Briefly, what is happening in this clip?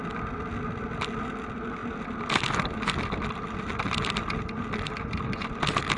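A motor vehicle engine running at a steady speed.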